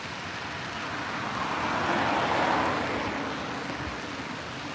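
A car drives past on the road alongside the path. Its tyre and engine noise swells and fades, loudest about halfway through, over a steady background hiss.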